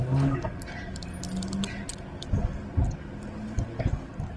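Small plastic model-kit parts being handled and pressed together: a scatter of light, irregular clicks and ticks with a few soft knocks.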